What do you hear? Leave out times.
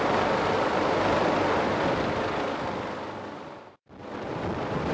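Disaster-prevention helicopter hovering low overhead: a loud, steady rotor and engine noise with a faint high whine, as a rescuer is winched up on the hoist.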